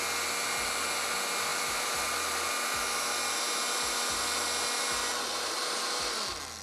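Electric kitchen blender running steadily, blending a yogurt marinade with raw onion, green chillies, cashews and desiccated coconut; the motor winds down and stops near the end.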